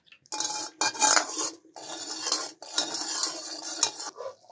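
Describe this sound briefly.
Metal spoon scraping and clicking against a stainless-steel mesh sieve as soaked tamarind pulp is pressed through it, in scattered separate strokes.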